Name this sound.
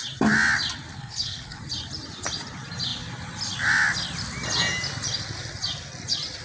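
crow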